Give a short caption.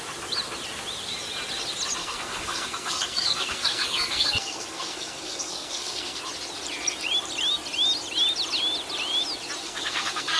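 Wild birds calling.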